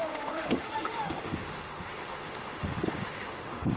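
Wind buffets the microphone over a steady wash of shallow sea water, with a few low thumps and a sharper one near the end. A voice trails off right at the start.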